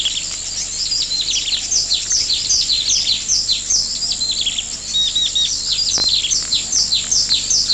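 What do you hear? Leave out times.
Birds chirping.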